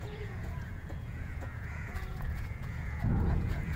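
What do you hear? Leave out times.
Crows cawing over and over.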